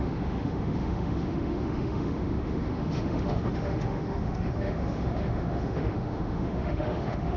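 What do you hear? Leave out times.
Steady low cabin noise of an airliner in flight, the engines and rushing air heard from inside the passenger cabin.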